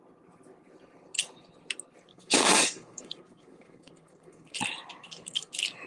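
Close-up eating sounds of a person working through boiled crawfish: a few faint mouth clicks, then one loud, sharp burst of breath a little under two and a half seconds in. From about four and a half seconds in comes a run of wet smacks and clicks of chewing and handling the shells.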